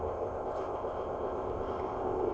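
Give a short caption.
Sound decoder playing a Class 128 diesel parcels railcar's engine sound through the small speaker of an O gauge model, running under power.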